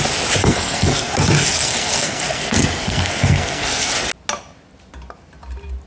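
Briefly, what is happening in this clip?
Food sizzling in a hot frying pan while it is stirred, with occasional knocks of the utensil against the pan.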